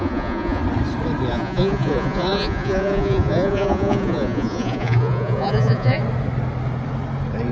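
A steady low engine hum, like a vehicle idling, with indistinct voices talking over it for a few seconds.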